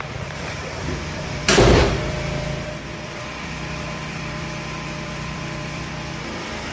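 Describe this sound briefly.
A phone camera being handled and set down.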